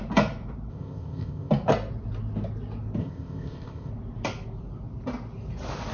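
Clicks, knocks and creaks from handling a small countertop kettle popcorn machine as its batch is dumped, with a low steady hum underneath and a brief rustle near the end.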